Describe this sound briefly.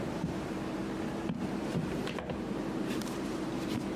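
Scattered knocks and clatter as a pair of cowboy boots is handled and set into a locker, over a steady low hum.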